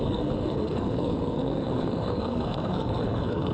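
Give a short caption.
Motorcycle engine running at a steady road speed, its pitch drifting slowly up and down, under loud wind rush on the bike-mounted camera's microphone.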